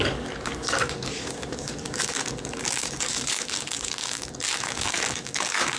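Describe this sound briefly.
A baseball card pack's wrapper being torn open and crinkled.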